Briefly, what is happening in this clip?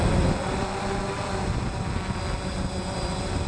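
Multirotor drone's electric motors and propellers running steadily, heard from the drone's own onboard camera.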